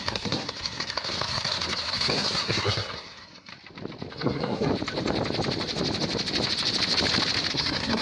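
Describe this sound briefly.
A large wooden kolecer, a Sundanese wind-driven propeller on a bamboo pole, spinning fast in the wind with a loud rumbling whir of rapidly repeating blade beats.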